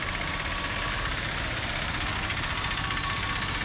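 Auto-rickshaw engine running, steady and loud at close range.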